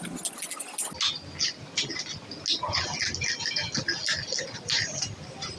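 Close-miked chewing of a crisp fried onion pakora: a rapid run of small crunchy crackles and wet mouth clicks.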